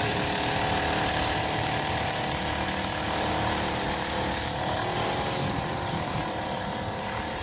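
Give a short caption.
String trimmer running at high speed while cutting grass.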